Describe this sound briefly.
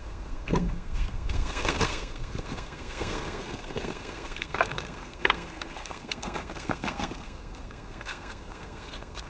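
Gloved hands and a plastic scoop working potting soil around succulents in a log planter: soft, irregular crumbling, rustling and scraping of soil.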